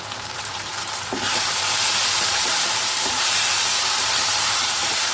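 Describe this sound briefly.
Onion-tomato masala sizzling in hot oil in a non-stick frying pan.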